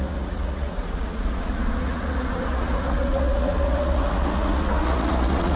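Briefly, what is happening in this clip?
Berlin S-Bahn class 485 electric train pulling away and passing close by.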